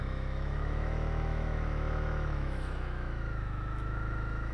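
2020 Honda CB300R's single-cylinder engine running at low revs while the bike is ridden through slow, tight turns. The revs rise slightly about a second in and ease back down near the middle.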